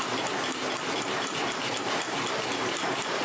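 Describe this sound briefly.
Wire-fed screw-making machines (cold headers) running, a fast, steady mechanical clatter of repeated strokes.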